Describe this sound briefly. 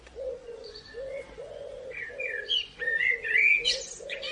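Birdsong.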